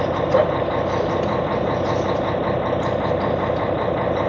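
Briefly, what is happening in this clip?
Truck's diesel engine idling steadily, heard from inside the cab.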